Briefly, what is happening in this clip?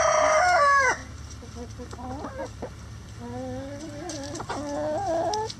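Backyard chickens clucking.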